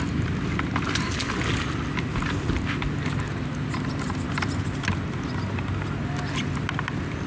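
Small irregular clicks and knocks of water lapping against a boat's hull, with a cluster of sharper knocks near the end, over a low steady rumble.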